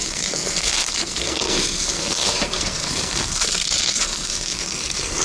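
Intermittent crinkling rustle of dry leaf litter, with small handling clicks as a gloved hand works a garden tap on a wooden post.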